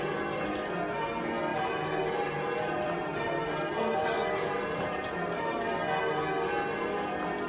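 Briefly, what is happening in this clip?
A set of bells ringing continuously, many strokes following each other closely so that the tones overlap.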